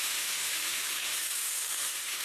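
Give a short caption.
Butter sizzling as it melts in a large, very hot iron kadai.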